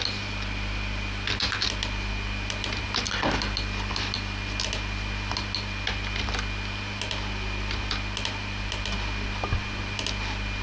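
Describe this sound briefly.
Irregular computer mouse clicks and keyboard keystrokes, single clicks and short quick runs, over a faint steady hum.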